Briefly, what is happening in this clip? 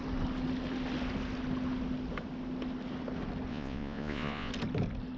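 Kayak's electric trolling motor running with a steady hum, over water washing along the hull and wind on the microphone.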